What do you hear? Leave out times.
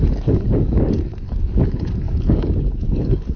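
Downhill mountain bike, a Banshee Legend, rattling and knocking as it runs fast over a rough dirt trail, with tyre noise and a steady rumble of wind on the microphone.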